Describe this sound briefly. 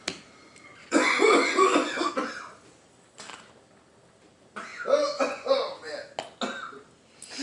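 Several short bursts of wordless, muffled voice sounds, with pauses between.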